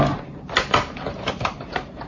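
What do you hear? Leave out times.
Irregular clicks, taps and knocks of a Traxxas Bandit RC buggy's body shell being pressed and worked onto its chassis, with a few sharper knocks among them; the shell is not staying on.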